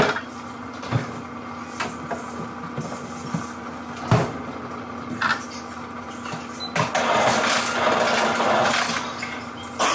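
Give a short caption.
Glassware, bottles and ice being handled on a kitchen counter.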